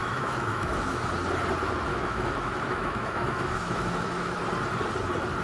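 Motorcycle cruising at highway speed, heard from the rider's own bike: a steady rush of wind and road noise with the engine running underneath.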